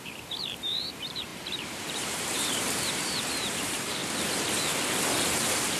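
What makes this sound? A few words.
birds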